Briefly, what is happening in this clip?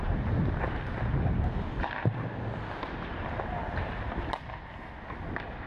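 Ice skate blades gliding and scraping on the ice, heard from a helmet-mounted camera, with wind rushing over the microphone.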